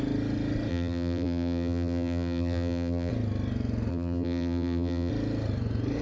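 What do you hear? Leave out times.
Dirt bike engine being ridden hard on a dirt track, its pitch repeatedly rising under throttle and dropping back as the rider works the throttle and gears.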